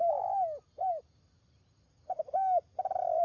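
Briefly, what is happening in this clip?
Spotted dove cooing in five bouts of several quick coos each.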